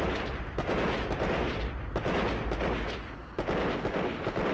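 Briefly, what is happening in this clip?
Staged battle sound of heavy machine-gun fire in long, dense bursts that pause and resume.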